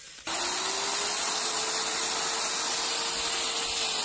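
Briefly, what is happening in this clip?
Angle grinder with a cutting disc cutting through leaf-spring steel.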